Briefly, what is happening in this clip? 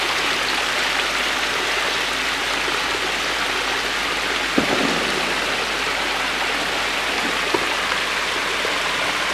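A dense mass of hybrid magur catfish splashing and churning in shallow hatchery-tank water as feed is scattered over them: a steady, even splashing with a few small sharper splashes or knocks now and then.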